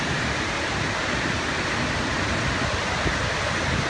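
Niagara's Horseshoe Falls: a steady, loud rush of water pouring over the brink, with a rumbling low end.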